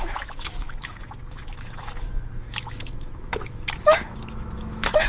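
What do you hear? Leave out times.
Water splashing and trickling in irregular strokes.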